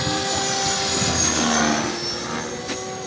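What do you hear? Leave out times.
Align T-Rex 500 electric RC helicopter in flight.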